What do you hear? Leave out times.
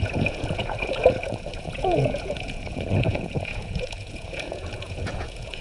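Muffled water sound heard through an underwater camera housing.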